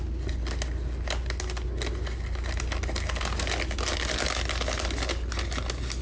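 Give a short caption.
Paper gift-bag and plastic wrapping rustling and crinkling as fingers pick at and untie a ribbon closing the bag.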